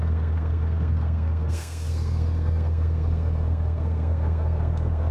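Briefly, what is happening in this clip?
Scania R144G truck's 14-litre V8 diesel idling steadily, heard from inside the cab.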